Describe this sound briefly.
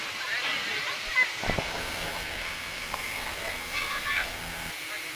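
A steady, loud hiss of background noise, with faint distant voices calling out a few times.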